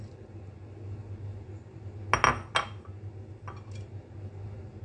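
A few sharp clinks of chopsticks and a ceramic plate against a glass bowl while fried shallots are tipped onto noodles: two loud clinks about halfway through, then two fainter ones, over a low steady hum.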